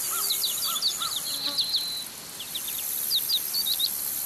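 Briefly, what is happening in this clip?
Forest ambience: many small birds chirping in scattered bursts over a steady high-pitched insect drone, with a few short runs of evenly repeated lower notes.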